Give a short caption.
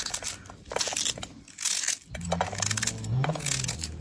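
Knife slicing crisp pieces off a head of raw cabbage held in the hand, a series of short crunchy cuts.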